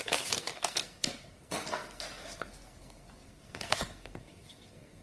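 Foil wrapper of a 1991 Upper Deck football card pack crinkling as it is pulled open, followed by scattered clicks and light snaps of the cardboard cards being slid out and handled. The sharpest click comes about three and a half seconds in.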